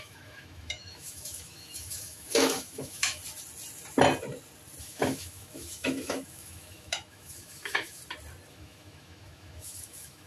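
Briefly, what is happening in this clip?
Irregular clinks and knocks of a ceramic plate and bowl being handled and set down on a counter.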